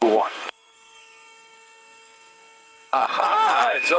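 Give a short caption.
Cabri G2's low rotor RPM warning horn, heard over the intercom.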